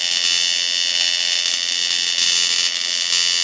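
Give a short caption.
AC TIG welding arc buzzing steadily while a cast iron part is brazed with silicon bronze filler rod.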